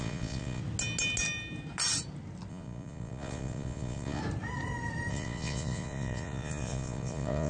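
A small metal spoon clinks three times against a steel bowl, followed by a short scrape as it is set down. Then a rooster crows once, a long call of about two and a half seconds that sags slightly in pitch at the end.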